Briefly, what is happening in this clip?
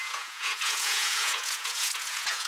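Camping gear being handled: a run of light clicks and clinks.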